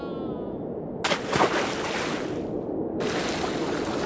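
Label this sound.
water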